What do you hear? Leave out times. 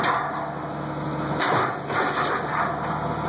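Cotton module builder at work: a steady engine and hydraulic drone with frequent clanks and knocks as the tramper carriage travels and tramps the seed cotton.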